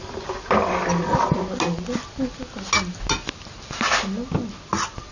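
Metal spoon stirring and scraping in a metal bowl, with a string of sharp clinks of spoon against the bowl's side.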